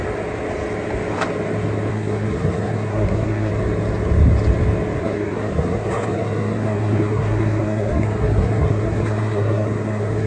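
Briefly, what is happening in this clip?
A steady motor hum, with a low drone and a faint higher tone under it. Now and then come knocks and clicks as the cab jack's hydraulic pump is handled and put back together by hand.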